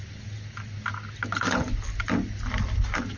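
Metal fishing lures and spoons clicking and clattering against each other as a bag of tackle is rummaged through, in a string of short knocks starting about half a second in. Insects keep up a steady high drone behind it.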